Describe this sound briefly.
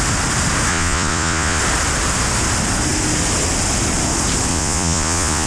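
Steady rush of airflow buffeting the microphone of a camera mounted on a Duo Discus glider's wing in flight.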